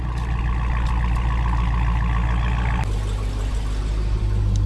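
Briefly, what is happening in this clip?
Dodge Challenger SRT Hellcat's supercharged 6.2-litre Hemi V8 idling with a deep, steady rumble.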